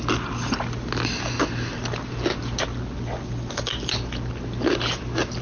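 Crunching bites and chewing of Kool-Aid pickle slices, a run of short sharp crunches with the loudest a little after three and a half seconds in.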